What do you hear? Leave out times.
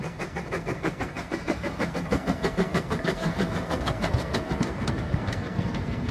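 Puffing Billy narrow-gauge steam locomotive passing.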